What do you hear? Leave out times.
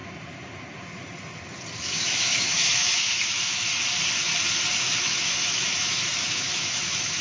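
Ground red chili spice paste hitting hot oil in a wok.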